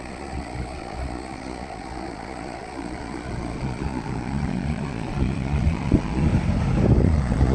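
Large drum fan running: a steady low hum with rushing air, growing louder over the second half as the microphone comes close to it.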